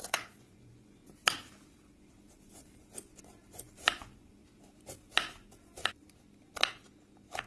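Kitchen knife chopping cauliflower florets and then slicing a carrot into rounds on a wooden cutting board, each stroke a sharp knock on the board: a dozen or so at an uneven pace, roughly one a second.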